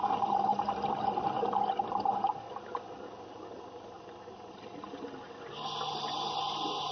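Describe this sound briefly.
Scuba diver breathing through a regulator underwater.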